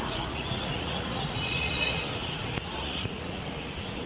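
City street traffic at night: a steady low hum of motor scooters riding along the road, with faint voices in the background.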